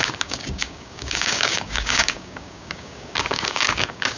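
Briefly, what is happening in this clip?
Plastic packet of face wipes crinkling and rustling as it is handled, in irregular bursts with short quiet gaps.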